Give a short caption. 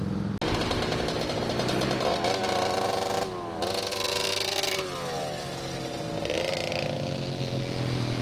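Motorcycles passing one after another through a hairpin bend, their engines revving up and down in pitch as they lean through the curve and accelerate away.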